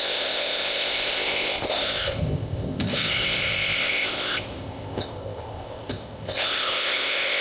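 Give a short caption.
Cordless drill with a thin bit drilling pilot holes through an MDF strip into a bed rail for screws to thread into.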